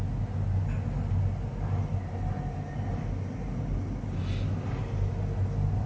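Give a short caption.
Steady low rumble inside a moving gondola cabin as it travels along the cable, with a faint hum over it.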